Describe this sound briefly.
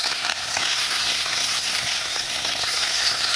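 Marinated chicken pieces sizzling steadily in hot oil in a kadai, with a spatula stirring and scraping them in short clicks.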